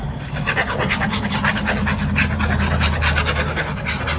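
Fine-tipped plastic glue bottle dragged and squeezed across paper as liquid glue is laid down: a fast run of small scratchy ticks, about eight a second.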